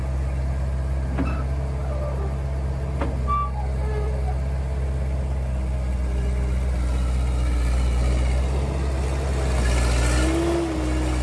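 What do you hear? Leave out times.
Terex TSR-50 skid steer's engine running while the machine drives over dirt.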